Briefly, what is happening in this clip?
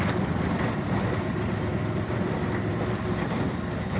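Auto-rickshaw driving along a road, heard from inside.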